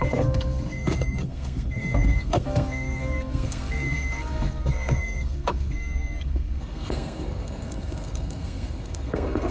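Car interior sounds: a steady low rumble with scattered clicks and knocks, and a heavy thump about two seconds in.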